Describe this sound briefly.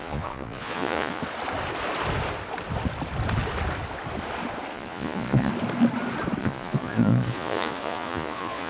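Wind buffeting the microphone over splashing, rushing water on a lake, with occasional sharp knocks.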